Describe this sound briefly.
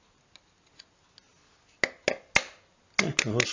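A steel pick picking and tapping at the remains of a sheared Woodruff key in the keyway of a Royal Enfield Bullet's timing-side shaft. It makes sharp metal-on-metal clicks.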